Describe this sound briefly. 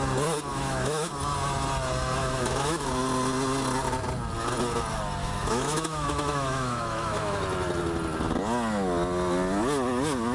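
2006 Yamaha YZ125's single-cylinder two-stroke engine being ridden hard, revving up and falling back over and over as the throttle opens and shuts.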